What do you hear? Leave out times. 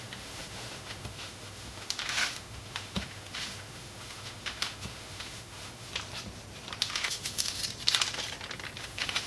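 Parchment paper crinkling and crackling under a wooden rolling pin as dough is rolled out between two sheets.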